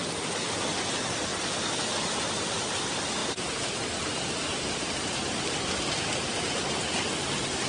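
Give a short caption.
Small hail mixed with rain pelting a wet paved lot: a steady, dense hiss.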